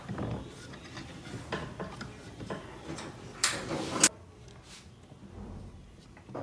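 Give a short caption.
Makita corded jigsaw sawing through a wooden board.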